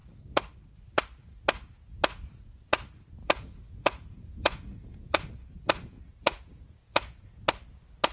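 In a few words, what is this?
axe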